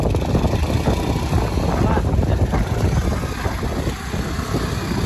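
Motorcycle engine running under throttle while the bike is stuck in wet mud and being pushed to free it. The level rises and falls unevenly.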